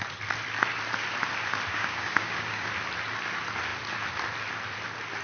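Audience applauding. The applause starts at once, with a few sharp single claps standing out in the first two or three seconds, and tapers off toward the end.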